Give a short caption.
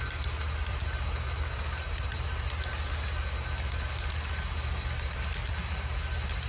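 Model freight train cars rolling past on the layout track, their wheels clicking irregularly over rail joints, over a steady low hum.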